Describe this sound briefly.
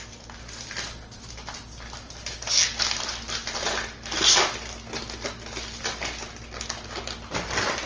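Foil wrappers of Topps Chrome baseball card packs crinkling and tearing as the packs are opened, with the cards sliding and tapping as they are handled and stacked, in irregular bursts of rustling.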